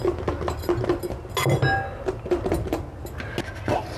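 Light rapid tapping and clicking as a small plastic spice container is shaken over a glass salad bowl to sprinkle chaat masala. About one and a half seconds in, a louder clink rings briefly off the glass bowl, and two sharp knocks come near the end.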